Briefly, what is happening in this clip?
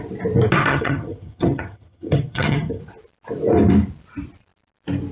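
Plastic K'nex pieces clicking and clattering as rods are snapped into connectors on a model frame, in several short bursts with brief silences between.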